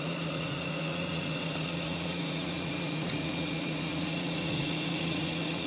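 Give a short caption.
FDM 3D printer running a print: a steady hum from its print-head cooling fan and stepper motors.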